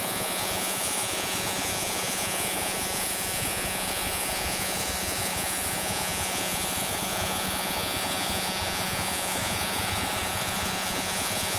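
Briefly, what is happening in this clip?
Allegiant Airbus A319's jet engines running as the airliner taxis away from the gate, a steady loud rushing roar that holds level throughout.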